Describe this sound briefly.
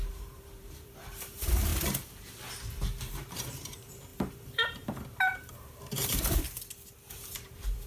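A rose-ringed parakeet scuffles and clicks on a wooden shelf as a gloved hand prods at it, with soft rustling thumps.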